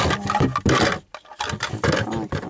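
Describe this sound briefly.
Toy garbage trucks and plastic mini bins handled in a cardboard box: plastic scraping and knocking on cardboard, broken by short pauses, with some pitched, engine-like sound mixed in.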